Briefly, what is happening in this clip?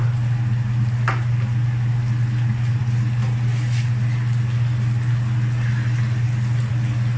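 A steady low hum runs throughout, with a few sparse clicks and scrapes of a plastic spatula against a nonstick wok as bottle gourd and ground pork are stirred.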